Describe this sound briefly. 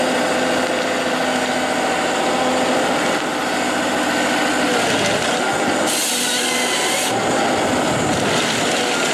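Forestry harvester at work: the machine's engine and hydraulics running steadily while the harvester head feeds and delimbs spruce logs.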